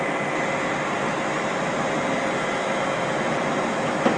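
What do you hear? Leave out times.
Steady outdoor background noise with a faint constant hum.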